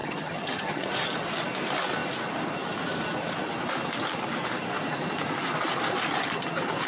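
Dry leaf litter crackling and rustling as monkeys move and grab over it, in a run of sharp irregular crackles over a steady forest hiss.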